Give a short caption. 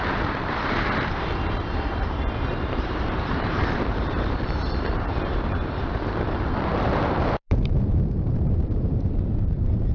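Heavy wind buffeting the camera's microphone, with the distant noise of a drift car's engine and tyres underneath.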